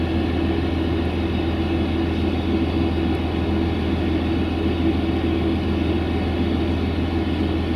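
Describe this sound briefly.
Diesel train engine idling close by: a steady low rumble and hum that holds constant throughout.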